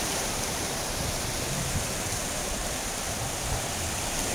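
Shallow surf washing over sand: a steady, even rush of water.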